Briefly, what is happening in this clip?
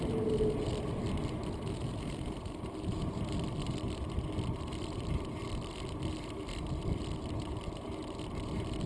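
Wind buffeting and rumble from riding a bicycle along a concrete path, picked up by a camera mounted on the bike.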